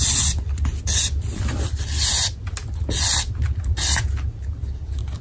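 Sewing thread drawn through the punched stations of a book's cover board and pages in Coptic stitching: about five short hisses, roughly one a second.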